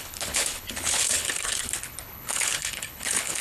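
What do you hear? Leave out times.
Small thin plastic bags of diamond-painting drills crinkling and rustling in irregular bursts as they are handled and laid out.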